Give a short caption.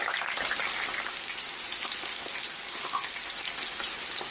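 Eggplant wedges deep-frying in oil at 170 °C in a frying pan.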